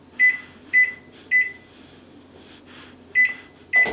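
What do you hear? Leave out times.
Microwave oven door shut with a knock.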